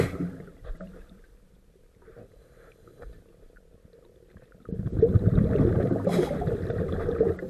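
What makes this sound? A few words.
scuba bubbles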